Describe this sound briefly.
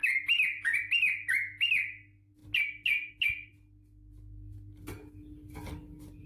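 Yellow-vented bulbul singing excitedly.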